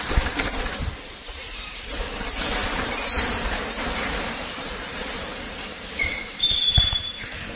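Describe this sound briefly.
Birds fluttering and flapping their wings in repeated irregular bursts.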